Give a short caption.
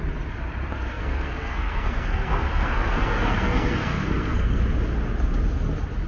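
A car passing close by.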